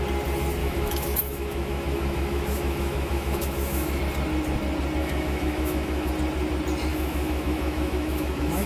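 Vehicle driving: a steady low engine and road drone, with scattered light clicks and rattles.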